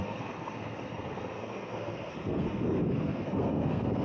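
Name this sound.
helicopter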